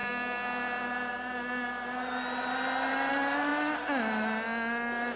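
A man singing one long held note on the word "I", through a microphone. The pitch creeps up slightly, then steps down to a lower note about three and a half seconds in, and the note breaks off shortly before the end.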